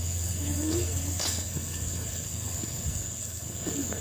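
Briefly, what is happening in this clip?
Night-time outdoor ambience: a steady high-pitched trill of insects such as crickets over a low steady hum.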